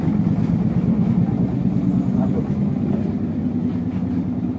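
A motor vehicle engine running steadily at a low, even pitch and slowly growing fainter.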